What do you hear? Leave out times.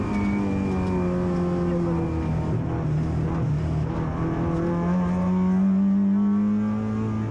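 Citroën ZX rally car's engine heard from inside the cockpit, running hard at high revs.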